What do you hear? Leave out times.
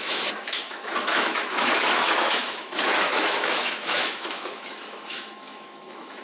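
Metal parts being handled: scattered knocks and clicks.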